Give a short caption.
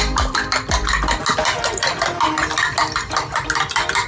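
Fork beating raw eggs in a bowl.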